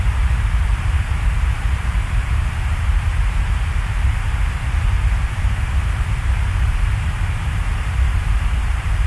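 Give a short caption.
Steady, even hiss of noise with a deep rumble underneath, unchanging throughout, like a rain or white-noise ambience.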